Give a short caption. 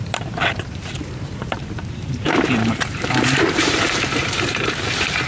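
Crab-catching noises in wet, muddy grass.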